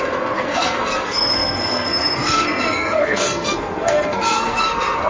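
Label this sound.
tricycle prop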